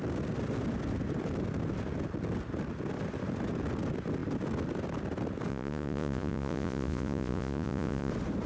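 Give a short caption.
Steady road and wind noise of a car driving at speed, with wind buffeting the microphone.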